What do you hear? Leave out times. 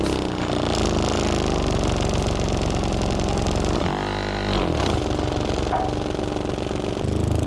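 Handheld percussion massage gun running steadily against a person's upper back, a loud motorized buzz of rapid hammering strokes.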